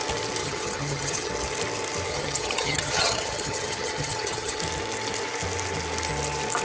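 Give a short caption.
A metal spoon scraping and clinking inside a tin can as kidney beans are scooped out into a pan.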